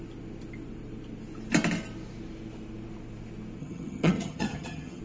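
Steady hum of a Trittico gelato batch-freezer/pasteuriser, with two short sharp knocks, one about two seconds in and one about four seconds in.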